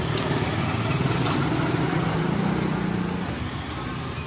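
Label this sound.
motorbike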